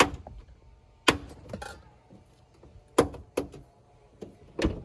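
Driver's door check of a 2010 Toyota Tundra popping as the door is swung open and closed, with a series of sharp clicks, mostly in pairs. This is the noise of a door check whose plastic housing around the metal ring is cracked.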